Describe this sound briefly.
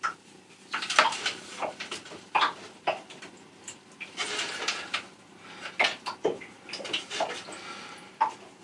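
Scattered clinks, taps and short scrapes as a metal diesel fuel filter canister is handled and filled with diesel, with a few brief rustling, pouring-like stretches.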